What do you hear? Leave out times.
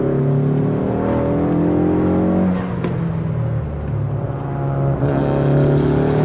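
Tuned 400 bhp Ford Focus ST's turbocharged engine, heard from inside the cabin. It accelerates hard, its pitch climbing and dropping repeatedly through gear changes and lifts for bends.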